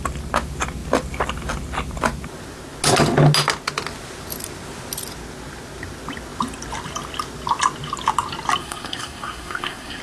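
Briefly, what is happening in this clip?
Small tableware handling sounds: sharp clicks and taps of a spoon and dishes.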